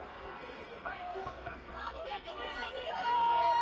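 Children and adults shouting and calling out together on a rugby pitch, many voices overlapping. The voices get louder about three seconds in as play breaks open, with one long, steady, high note near the end.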